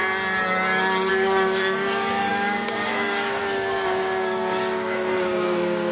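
Radio-controlled model Panther jet's engine as the jet flies past, a steady whine whose pitch drifts slightly and dips a little near the end.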